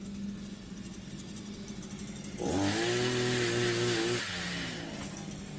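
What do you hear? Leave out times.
Small engine of a multi-tool pole chainsaw running steadily.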